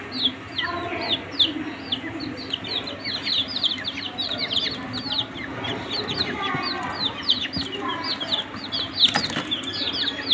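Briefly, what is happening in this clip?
A group of baby chicks peeping without a break, many short high cheeps that drop in pitch and overlap each other.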